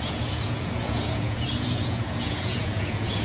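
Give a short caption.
Several songbirds chirping and singing, many short overlapping calls and quick whistled glides, over a steady low hum.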